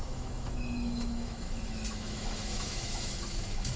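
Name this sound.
bus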